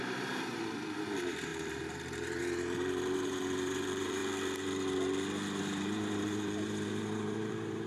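VAZ-2101 Zhiguli engine revving high under load, its rear wheels spinning in deep sand while the car is pushed. The revs climb about two seconds in and are then held high.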